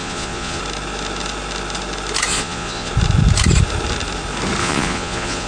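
Camera handling noise over a faint hiss: two sharp clicks a little over a second apart around the middle, the second with a short low rumbling bump.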